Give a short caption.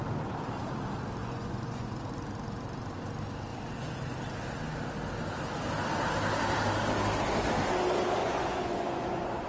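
Road traffic: motor vehicle engines running.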